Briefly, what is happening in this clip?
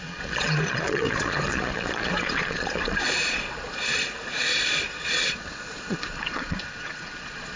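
A scuba diver breathing through a regulator, heard underwater: hissing inhales alternate with gurgling bursts of exhaled bubbles, a few breaths in all.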